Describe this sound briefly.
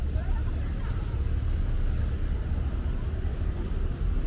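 Street ambience: a steady rumble of road traffic, with passers-by talking.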